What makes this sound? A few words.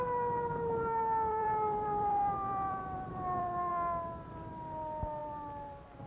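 siren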